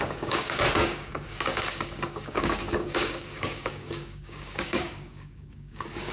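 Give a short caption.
A folded paper safety leaflet being unfolded and opened out by hands in cotton gloves: irregular rustling and crinkling of paper in uneven bursts, with brief pauses between handlings.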